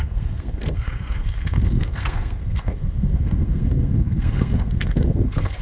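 Wind buffeting the microphone on a kayak at sea, with water lapping and a few small knocks against the hull.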